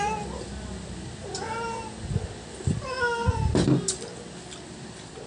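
A domestic cat meowing, three short calls about a second apart. A sharp knock comes just before four seconds in.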